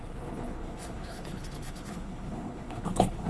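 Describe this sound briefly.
Light rubbing and scraping of a cotton swab wiped along the edge of a phone's plastic-and-metal display frame to clear dust.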